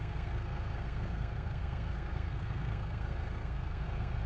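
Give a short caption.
MAN Lion's City GL articulated bus's diesel engine idling steadily, heard from outside the bus.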